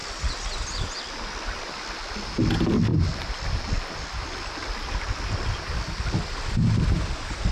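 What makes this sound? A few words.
stream water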